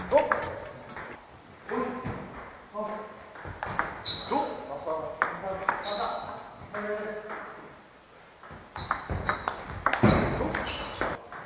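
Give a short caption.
Table tennis rallies: the ball clicking rapidly off paddles and the table in quick exchanges, in several bursts separated by short pauses between points.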